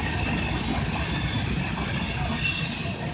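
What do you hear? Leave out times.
Freight train cars rolling past close by: a steady heavy rumble of steel wheels on rail.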